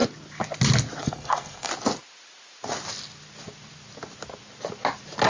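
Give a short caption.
A trading-card hobby box being torn open and its wrapping and foil packs handled.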